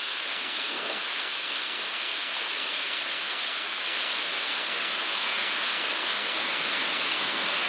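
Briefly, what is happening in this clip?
Close-up rush of a large waterfall: a loud, steady roar of white water pouring over rock ledges.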